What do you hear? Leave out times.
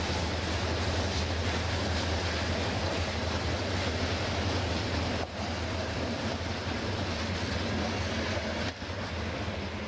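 Diesel-electric locomotive with a GM engine (CFR Class 64, 64-1300-4) hauling a passenger train past.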